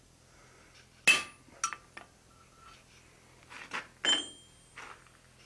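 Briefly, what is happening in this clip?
Hand hammer striking a cold chisel held on a red-hot tong jaw on an anvil.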